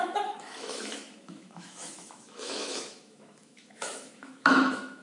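Hands-free drinking of cola: slurping from a plate and gulping from a plastic bottle held in the mouth, in irregular wet bursts, with a louder burst about four and a half seconds in.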